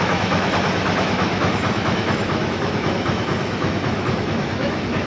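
A motor vehicle's engine running close by, a steady rattling mechanical noise.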